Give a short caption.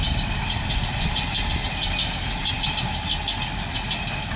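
Tractor engine running steadily as it pulls a small square baler.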